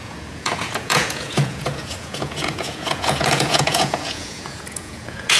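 Light, scattered clicks and taps of laptop screw removal: a Phillips screwdriver working on the plastic bottom panel and small screws dropped into a plastic tray. The sharpest click comes right at the start, and a run of small ticks follows about three seconds in.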